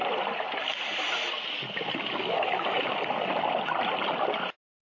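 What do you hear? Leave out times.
Underwater, the continuous bubbling and gurgling of scuba divers' exhaled air venting from their regulators.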